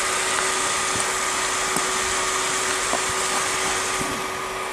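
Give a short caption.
Laptop cooling fan running with a steady hum and hiss, and a few clicks.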